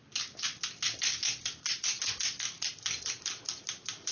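Fast, even clapping, about six claps a second, starting a moment in and stopping just before the end.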